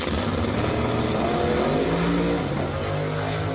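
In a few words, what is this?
race car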